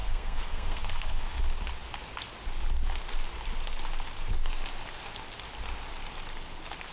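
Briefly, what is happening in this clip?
Water drops falling on dry leaf litter, light rain or fog drip from the trees: many small scattered ticks over a steady hiss.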